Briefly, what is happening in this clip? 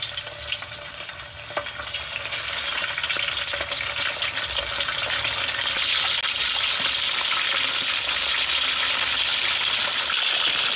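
Chicken wings deep-frying in a wok of hot oil, sizzling and bubbling.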